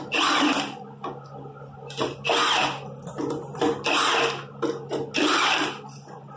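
Cordless impact wrench on the truck's wheel lug nuts, loosening them for wheel removal: about five short bursts of hammering, each about half a second, with pauses between as it moves from nut to nut. A steady low hum runs underneath.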